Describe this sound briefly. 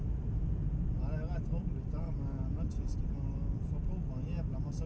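Steady low road and engine rumble inside a moving car's cabin.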